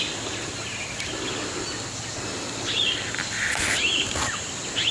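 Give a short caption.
Birds calling in short repeated chirps over a faint steady outdoor hiss.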